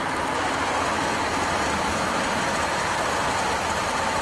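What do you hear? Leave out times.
Ride-on miniature railway train running along its track, heard from aboard: a steady rumbling running noise.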